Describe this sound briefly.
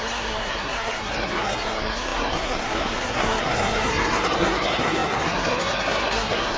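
Ocean surf.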